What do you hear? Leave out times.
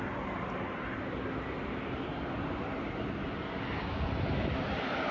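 Airbus A350 airliner on landing approach flying low overhead, its twin Rolls-Royce Trent XWB turbofans growing louder.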